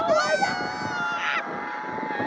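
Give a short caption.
High-pitched screaming voices: one long held cry.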